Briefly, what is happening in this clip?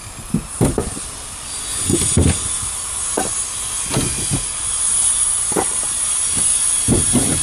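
Split birch firewood logs being lifted from a trailer and tossed onto a woodpile: irregular wooden knocks and clatters.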